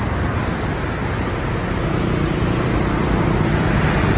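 Road traffic noise: a steady rush of passing vehicles, with an engine hum that comes in about two seconds in and grows slightly louder.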